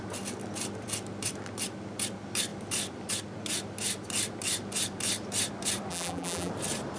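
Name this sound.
wire brush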